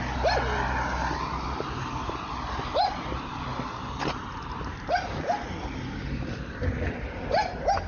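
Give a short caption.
Dogs barking, many short barks scattered irregularly throughout, set off by a dog being walked past.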